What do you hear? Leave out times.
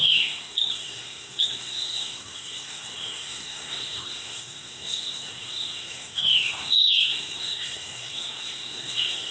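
Javan grey-throated white-eye (opior jawa) calling: a run of sharp, high notes, each sliding quickly downward.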